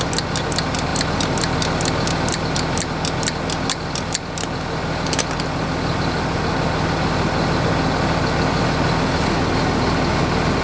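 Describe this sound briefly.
Tractor engine idling steadily, a continuous low hum.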